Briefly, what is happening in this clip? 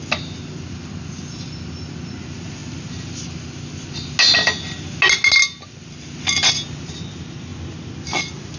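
Galvanized iron pipe and fittings clinking and knocking against a tiled floor as they are handled and set down. A few light clinks come first.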